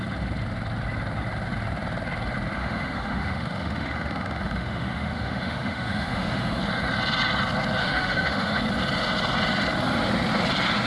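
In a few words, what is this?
helicopter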